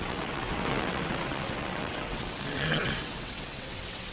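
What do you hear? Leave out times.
Heavy rain pouring down onto a lake and wet paving, a dense steady hiss.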